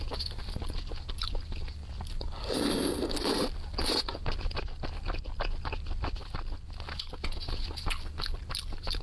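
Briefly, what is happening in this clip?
Close-miked eating of skewered food in chili sauce: continuous wet chewing with small clicks, and three louder bites spread through the stretch. A steady low hum runs underneath.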